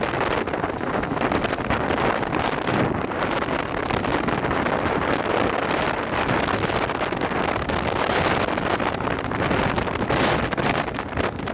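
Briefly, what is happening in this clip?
Heavy wind buffeting the microphone at the open window of a moving railway carriage, with the noise of the train running along the track underneath. Little of the steam locomotive comes through.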